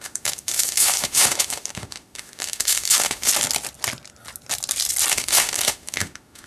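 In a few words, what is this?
foil wrapper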